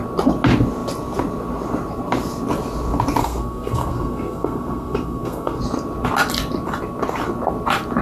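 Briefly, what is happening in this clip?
Close-up eating sounds of mincemeat pie: chewing and crunching of pastry crust, with scattered sharp clicks of a fork working in the foil pie tin. A faint steady high tone runs underneath.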